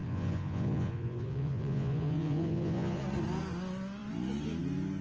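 Quad bike (ATV) engine revving, its pitch rising and falling several times as the machine pulls away across sand, getting a little quieter near the end.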